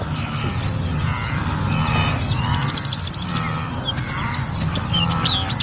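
Savanna ambience: many birds chirping and calling in quick, overlapping notes over a steady low rumble.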